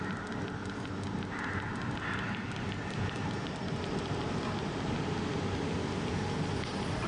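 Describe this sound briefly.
Automatic TIG seam welding machine running during a weld.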